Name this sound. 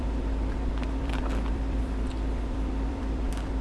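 machine hum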